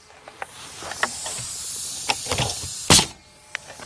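A pneumatic nail gun fires once about three seconds in, a sharp shot driving a nail into a treated pine fence picket, with faint clicks of handling before it.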